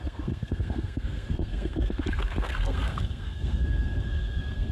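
Wind gusting on the microphone and water slapping against a small boat's hull in irregular low thumps, over a steady high whine.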